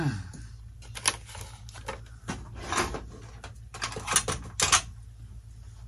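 Irregular clusters of light clicks and rattles from small hard tools and parts being handled, such as screwdrivers and screws picked over, with a short falling voice-like hum at the start. A steady low hum runs underneath.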